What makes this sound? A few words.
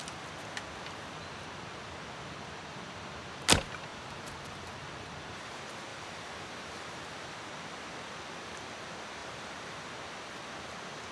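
knife chopping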